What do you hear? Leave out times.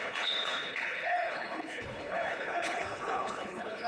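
Basketball shoes squeaking on a sports-hall floor.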